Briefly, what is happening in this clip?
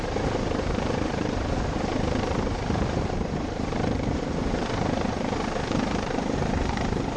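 Rescue helicopter hovering low overhead, its rotor and turbine noise loud and steady.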